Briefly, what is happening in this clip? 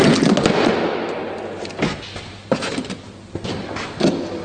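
Hydraulic hoses with crimped end fittings being pulled and lifted from a pile: fittings knocking and clicking against each other and the box.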